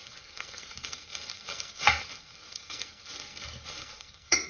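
Clear plastic bag and disposable plastic glove crinkling and rustling as a pork shoulder is handled and rubbed with adobo inside the bag, with a sharper crinkle about two seconds in and another near the end.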